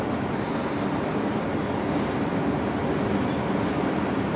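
Steady low rumbling background noise with no change in level, overlaid by faint, quick high chirps that recur every half second or so.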